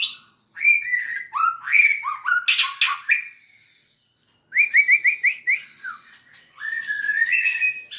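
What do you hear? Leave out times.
White-rumped shama singing: a long run of varied phrases of whistles, fast trills and sharp clicks, broken by brief pauses.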